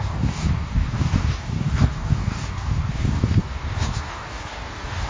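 Gusty low rumble of wind and handling on a phone microphone while walking through long grass, with faint footfalls and swishes. The rumble eases off near the end.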